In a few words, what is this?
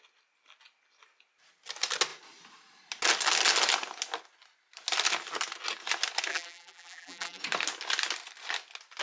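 chip bag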